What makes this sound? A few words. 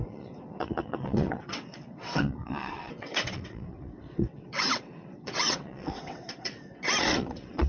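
power drill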